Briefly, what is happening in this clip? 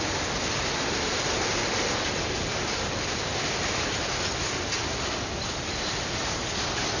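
A long freight train of open-top gondola wagons rolling past close by, making a steady, unbroken noise of steel wheels running on the rails.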